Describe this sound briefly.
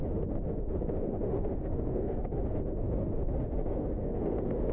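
Wind buffeting a helmet camera's microphone on a galloping racehorse's rider: a loud, steady rumble with no clear rhythm.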